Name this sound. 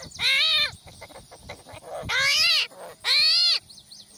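animal call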